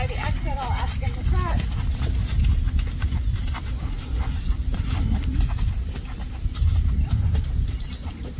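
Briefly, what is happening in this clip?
Hoofbeats of a horse trotting on sand footing, over a steady low rumble.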